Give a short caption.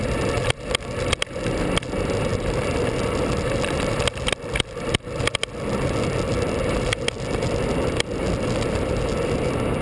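Steady rush of wind and road noise on a moving action camera's microphone, cutting out briefly several times.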